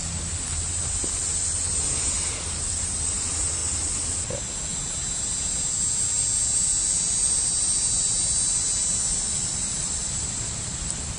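Insects droning steadily at a high pitch, swelling louder through the middle, over a low rumble.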